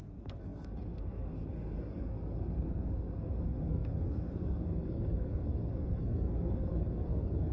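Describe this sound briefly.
Low, steady rumble of a car driving, heard from inside the cabin: road and engine noise.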